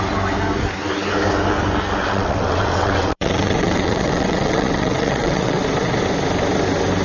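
Coastguard rescue helicopter hovering close by: loud, steady rotor and engine noise, with a split-second dropout about halfway through.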